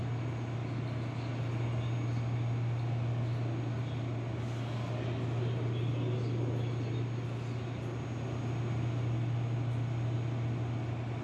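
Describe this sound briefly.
R179 subway train standing at the platform with its doors open, its onboard equipment giving a steady low hum.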